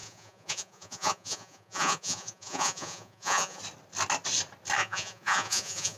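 Scissors snipping through a sheet of paper in a long series of cuts, about two to three snips a second.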